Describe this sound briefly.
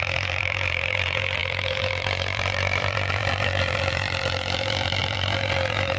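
Tractor engine running steadily at an even pitch, unchanging throughout.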